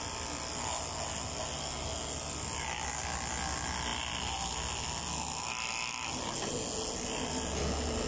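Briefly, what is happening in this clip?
Electric dog clippers running with a steady buzz as they shave through a dog's coat.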